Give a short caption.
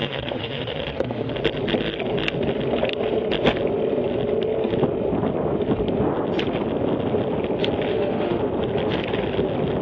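Wind and road noise on a camera carried on a moving bicycle: a steady rumble with frequent small knocks and rattles as the bike runs over the road surface, with city traffic alongside.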